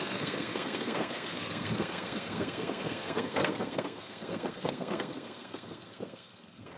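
Engine of a small ride-on farm transport cart running as it drives off, with some rattling about halfway through, fading as it pulls away.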